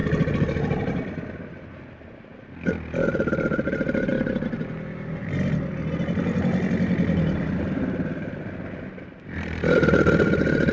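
Alligator bellowing: three long, deep, rough growls, the middle one the longest, with a sharp click about two and a half seconds in.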